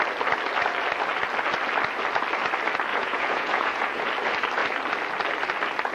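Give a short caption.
Audience applauding.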